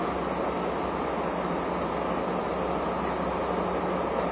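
Steady rushing noise of diesel fuel running through a pump nozzle into a semi truck's tank, with a constant low hum underneath.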